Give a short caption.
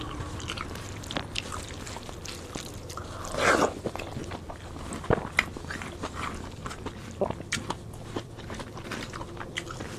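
Close-miked chewing of a hand-eaten mouthful of rice and fried side dishes: a steady run of small wet mouth clicks and crunchy bites, with about five louder short mouth sounds spread through.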